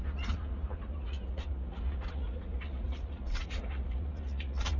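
A cow being milked by hand: short, irregular squirts of milk, roughly two a second, over a steady low rumble.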